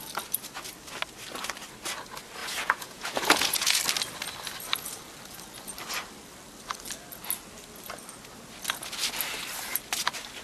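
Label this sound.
footsteps in snow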